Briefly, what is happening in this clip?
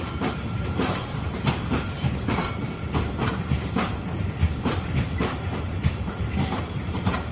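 Train wheels rolling past over the rails, with dense, irregular clicks over a continuous rumble.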